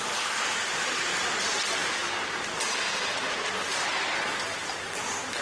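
Ice hockey play on an indoor rink: skates scraping and carving the ice under a steady rushing noise, with a sharp clack about two and a half seconds in.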